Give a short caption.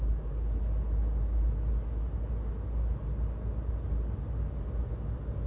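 Steady low rumble of a car driving at highway speed, heard from inside the cabin: road and engine noise.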